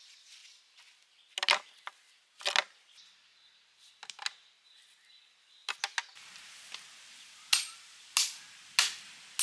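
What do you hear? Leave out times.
Repeated sharp strikes of a hand tool. A few scattered knocks come first.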